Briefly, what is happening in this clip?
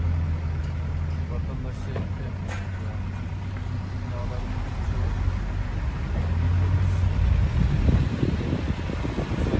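Car engines idling in a crowded, jammed street, with people's voices in the background.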